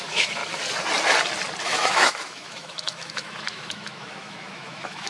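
Dry fallen leaves rustling and crunching for about two seconds, then a quieter stretch with a few light clicks.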